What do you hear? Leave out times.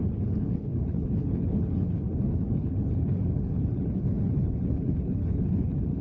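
Airbus A330-200 jet engines and rushing airflow heard from inside the cabin during liftoff and initial climb: a steady, deep roar.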